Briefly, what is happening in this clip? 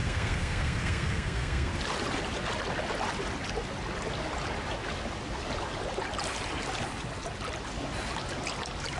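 Sea water surging and splashing, with many short splashes through the first part.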